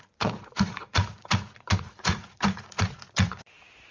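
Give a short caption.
Oreo cookies crushed in a small plastic bag with a wooden rolling pin: crackling and crunching of the biscuits and bag.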